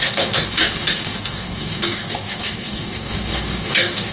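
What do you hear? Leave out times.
A metal utensil stirring milk in a stainless steel pot.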